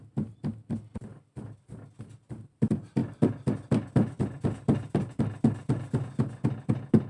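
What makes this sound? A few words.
sand rammer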